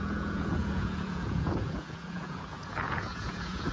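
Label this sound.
motorcycle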